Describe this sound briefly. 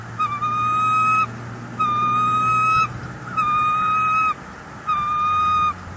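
Bald eagle calling.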